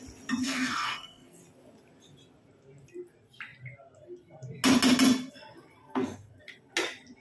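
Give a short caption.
Metal spatula scraping and knocking against a pan of potato curry as it is stirred. There are short scrapes.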